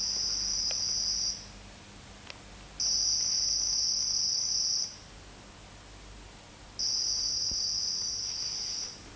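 Acoustic OFDM data transmission played from a loudspeaker: three bursts of high-pitched hiss, each about two seconds long, with short pauses between them as successive data blocks are sent. The loudspeaker is being moved during the transmission.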